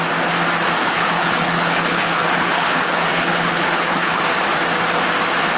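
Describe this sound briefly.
Steady hum and fan-like hiss of a Taiwan Railway EMU700 electric multiple unit standing at an underground platform with its auxiliary equipment running, ready to depart.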